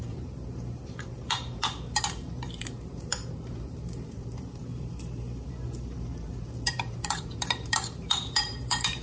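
A metal spoon clinking and scraping against a ceramic bowl as egg-and-oatmeal batter is scooped out. There are two bursts of quick, ringing taps, one starting about a second in and a longer one from about six and a half to eight and a half seconds in.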